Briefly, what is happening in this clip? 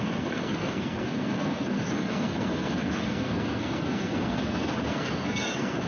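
Freight train of tank cars rolling past close by: a steady rumble of wheels with clickety-clack over the rail joints, and a few brief high-pitched squeals or clanks.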